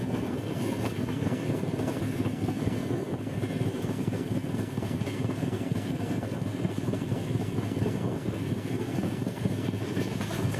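Indian Railways passenger coach running at speed, heard from its open window: a loud, steady rumble and rattle of the wheels on the track with rushing air.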